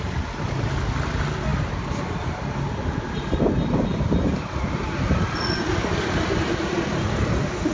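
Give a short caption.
Street traffic noise: motor vehicles running.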